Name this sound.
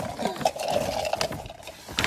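dog food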